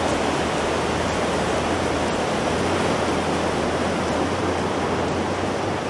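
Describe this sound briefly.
Ocean surf breaking on the shore, a steady rushing wash of noise.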